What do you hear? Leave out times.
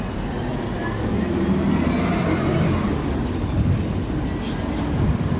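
Riding a bicycle through city streets: a steady rumble of tyres and wind on the microphone.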